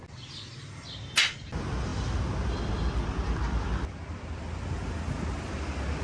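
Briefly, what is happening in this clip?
Suzuki Jimny's engine running as the small 4x4 crawls over rough dirt ground, its low rumble swelling and easing with the throttle.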